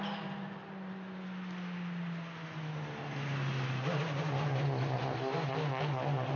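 Volvo S60 Polestar TC1 touring car's turbocharged 1.6-litre four-cylinder engine passing at racing speed. The engine note falls in pitch about two seconds in, and it is loudest as the car goes by close, about three and a half to five and a half seconds in.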